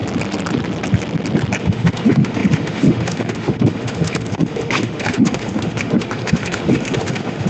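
Light rain pattering on a vehicle: scattered, irregular taps of drops over a low running noise.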